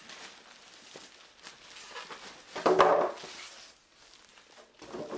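Clear plastic wrap around a PC case crinkling and rustling as the case is handled, loudest in a burst about two and a half seconds in.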